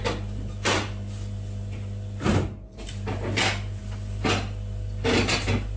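Kitchen cupboard doors and drawers being opened and shut, heard as a series of short knocks and clatters, the loudest about half a second in, over a steady low hum.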